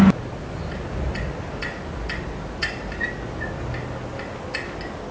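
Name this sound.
fork and bowl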